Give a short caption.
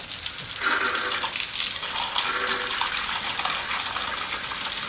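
Water spraying from a hose onto floor tiles.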